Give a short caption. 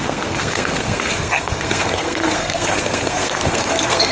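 Footsteps of a group walking on a paved road, with indistinct chatter among the walkers.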